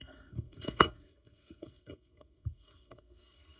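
Small clicks and taps of a trading card being fitted into a clear plastic card stand and set down on a table, the sharpest click about a second in.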